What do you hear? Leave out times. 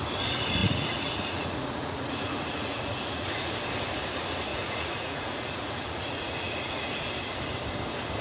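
A long train of loaded tank cars rolls past under braking, its wheels and brakes squealing in high, layered tones over a steady rumble.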